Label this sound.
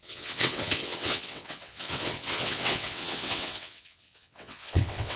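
plastic wrapping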